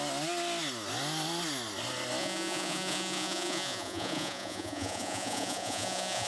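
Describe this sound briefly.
Stihl chainsaw carving western red cedar.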